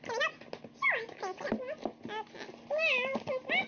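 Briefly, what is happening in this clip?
Young children's voices on and off, with hands scratching and picking at packing tape on a cardboard box and some crinkling.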